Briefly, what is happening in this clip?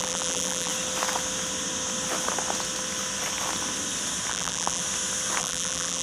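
Outdoor ambience: a steady high hiss and a faint steady hum, with scattered light clicks.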